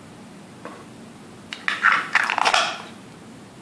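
Two halves of a 3D-printed PLA box being slid and pressed together by hand: plastic scraping with several light clicks about two seconds in, one sharper click in the middle of it, and another click at the end.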